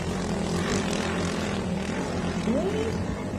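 Racing motorized banca boat engines running steadily at speed, with a brief rising whine about two and a half seconds in.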